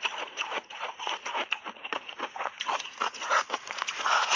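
Ice crunching between the teeth: a chunk of milk-powder-layered ice being bitten and chewed, many crisp crunches in quick succession, with a bigger, louder bite near the end.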